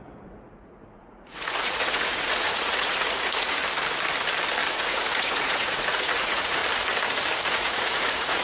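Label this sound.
rain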